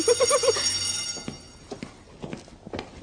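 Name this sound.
hand dryer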